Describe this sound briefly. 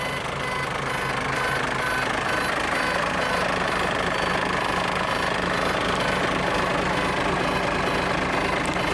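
Mitsubishi Fighter truck's 6D14 straight-six diesel engine idling steadily with an even knock.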